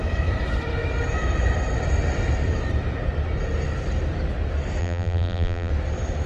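Low uneven rumble of wind buffeting the microphone over a steady outdoor hiss, with faint high whistling tones now and then.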